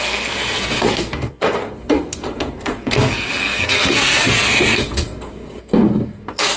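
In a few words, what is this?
power drill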